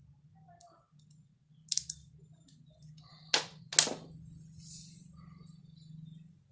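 Sharp metallic clicks of small parts being handled on a power-tool motor's shaft end: a few light clicks about one and a half seconds in, then two louder clinks just before and just after three and a half seconds in as a small steel washer comes off the shaft and is laid down. A low steady hum runs underneath.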